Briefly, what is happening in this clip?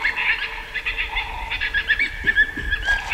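Coyotes yipping and howling: a chorus of quick, high, wavering yips.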